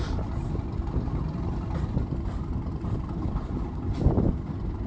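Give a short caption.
Heritage train running at speed, heard from an open carriage window: Class 37 diesel locomotive D6700, its English Electric V12 engine working hard at the head of the train, over the steady rumble of wheels on the track.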